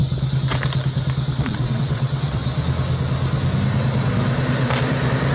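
Vehicle diesel engine idling steadily with a low, even hum, and a steady high hiss above it. Two brief sharp clicks come about half a second in and again near the end.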